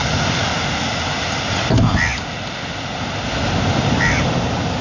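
Steady outdoor background noise with one sharp knock about two seconds in and two brief high chirps.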